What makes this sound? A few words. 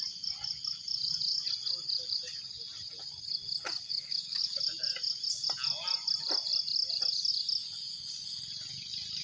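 insect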